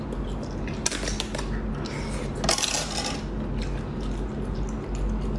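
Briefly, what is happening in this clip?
Close-up eating noises as small sea snails are pulled off skewers and eaten: about five brief, sharp slurping and clicking bursts, spaced irregularly, over a faint steady hum.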